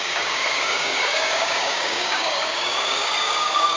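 Radio-controlled touring cars running on a smooth concrete court: small motors whining, pitch rising and falling with the throttle, over a steady hiss of tyres.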